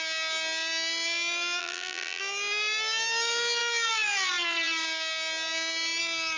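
Control-line rat race model's two-stroke engine running flat out at high revs, a high, siren-like note whose pitch drops sharply as the model passes, near the start and again about four seconds in, and slowly rises again as it comes round.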